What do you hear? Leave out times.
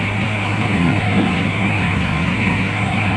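Steady low hum with a few even tones under a faint hiss.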